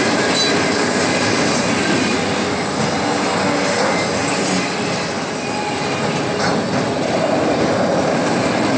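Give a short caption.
Freight train rolling past at a road crossing, its cars running steadily over the rails with scattered clanks.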